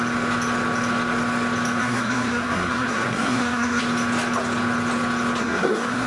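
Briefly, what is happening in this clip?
Grizzly G0705 mill/drill running with a steady hum and whine while its table is hand-fed under the cutter.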